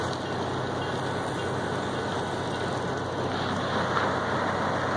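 Diesel-electric locomotive's engine running with a steady low hum as the train rolls in, a little louder about four seconds in as the locomotive passes close.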